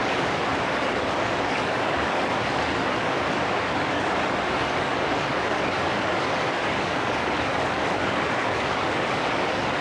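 Steady rain falling on corrugated metal roofs and a wet street, an even hiss that keeps the same level throughout, with a few faint ticks.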